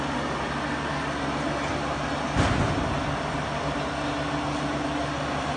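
AMF Glen 340 dough mixer running with a steady mechanical hum as its stainless bowl lowers from under the guard. A single knock sounds about two and a half seconds in.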